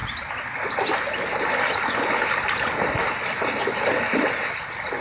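Water buffalo stirring in a shallow muddy pond: water sloshing and trickling, with a few louder splashes about four seconds in as one heaves itself up.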